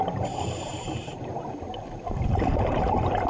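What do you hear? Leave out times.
Scuba diver breathing through a regulator underwater.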